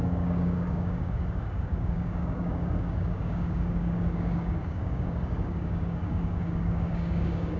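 D1-class tram approaching slowly along the track: a steady low rumble with a constant hum.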